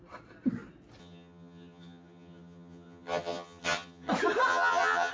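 A few faint knocks, then a quiet stretch; about three seconds in come several sharp clicks, and near the end a person's voice starts, the loudest sound.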